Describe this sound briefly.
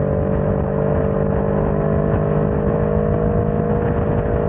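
Motorcycle engine running under load while accelerating along a wet highway.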